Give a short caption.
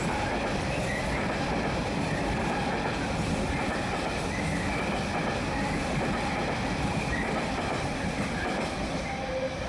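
A long freight train of hopper wagons rolling steadily past at speed, a continuous wheel-on-rail rumble with faint intermittent high wheel squeal.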